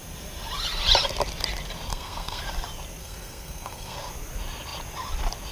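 A spinning rod being cast, with a brief swish about half a second in, then faint scattered clicks and rustles from the spinning reel and the hands on the rod.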